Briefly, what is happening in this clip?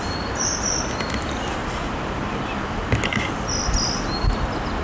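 Countryside outdoor ambience.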